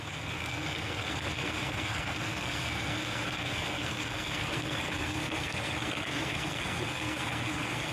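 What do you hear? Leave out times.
Steady rushing noise of running water, with a faint low hum beneath.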